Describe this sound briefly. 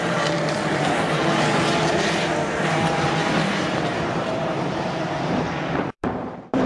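Race car engines at high revs as prototypes and touring cars go by at speed, the engine note climbing and dropping with each pass.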